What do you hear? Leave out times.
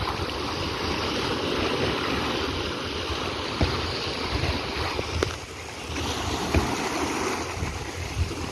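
Small sea waves washing and breaking at the shore's edge, with wind buffeting the microphone in a flickering low rumble.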